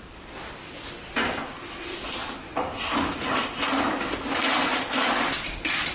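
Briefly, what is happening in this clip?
A cloth wiping and scrubbing the dishwasher's door edge and inner door panel in repeated rubbing strokes, with a few knocks as the door and its fittings are handled.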